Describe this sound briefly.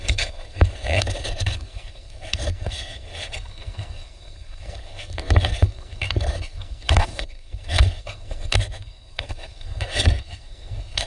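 Double-bladed aluminium paddle dipping and splashing as an Itiwit inflatable kayak is paddled, with irregular sharp clicks and knocks over a low rumble.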